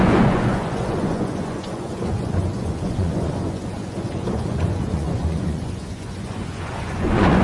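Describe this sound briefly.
Heavy rain falling steadily.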